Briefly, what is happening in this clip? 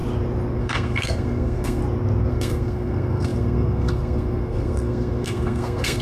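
Eating noodle soup with wooden chopsticks: scattered clicks and chewing sounds.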